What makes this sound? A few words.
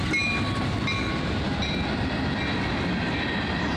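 freight train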